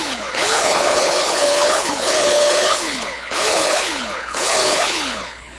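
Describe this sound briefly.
Corded electric chainsaw cutting up a fallen tree in short bursts.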